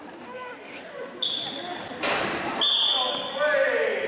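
Basketball game sounds echoing in a gym: a basketball bouncing, with one hard hit about two seconds in. Two short, steady high squeals and people's voices calling out follow in the second half.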